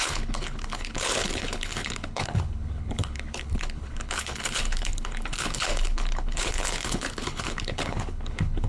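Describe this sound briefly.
Cellophane wrappers of Panini Prizm basketball cello packs being torn open and crumpled.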